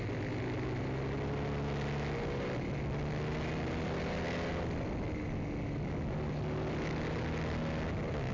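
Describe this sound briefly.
Racing motorcycle engine heard from an onboard camera at speed on a track, repeatedly revving up and dropping back as it accelerates, shifts and slows for corners, over heavy wind noise on the microphone.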